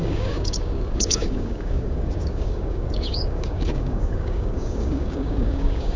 Unnamed Road, Louth, UK - grey seal soundscape ...
grey seal soundscape ... generally females and pups ... parabolic ... bird calls ... skylark ... starling ... pied wagtail ... pipit ... all sorts of background noise ...